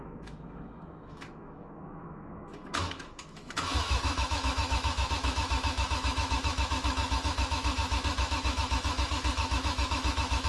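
BMW E46 M3's S54 straight-six turning over on the starter without firing, cranked with the fuel pump fuse out to prime the engine with oil. After a brief clunk, the cranking starts about three and a half seconds in as a fast, even beat.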